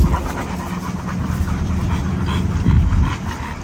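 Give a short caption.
American bully dogs panting from the heat.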